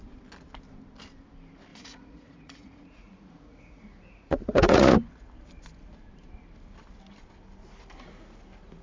i was sitting with andreas and udo in front of radio aporee while a freak comes along the street, looks at the recording device and kicks against it
the city, the country & me: april 27, 2009
Berlin, Germany